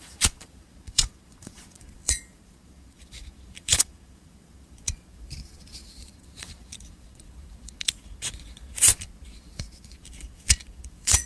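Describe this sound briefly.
BIC disposable lighter being flicked over and over.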